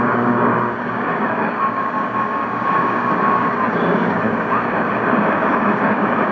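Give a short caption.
Hammarlund HQ-100A tube communications receiver being tuned across the band: steady hiss and static from its speaker, broken by short sliding heterodyne whistles and garbled snatches of stations.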